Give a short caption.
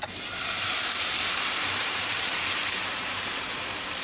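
Eggs whisked in a glass jug, a metal utensil clicking rapidly against the glass.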